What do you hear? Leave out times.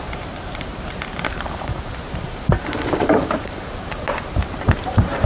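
Hands patting and pressing a folded, greens-filled flatbread dough on a floured wooden board.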